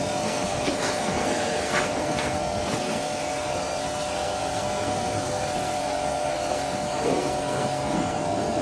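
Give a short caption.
A small electric motor-driven tool running steadily, a continuous hum over a hiss.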